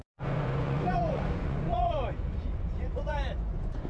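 Steady engine and road rumble inside a moving vehicle's cabin, with a few short voiced calls rising and falling over it about one, two and three seconds in. A brief dropout comes at a cut just after the start.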